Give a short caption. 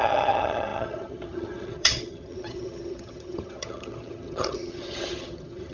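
A man smoking from a small pipe held over a lighter flame, in a small tiled room with a steady low hum behind.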